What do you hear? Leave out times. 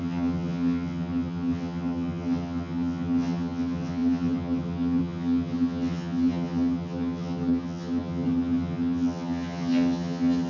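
A steady machine hum with a throbbing lower tone beneath it. Over it come a few light knocks and clicks from dough being handled on a countertop and baking tray.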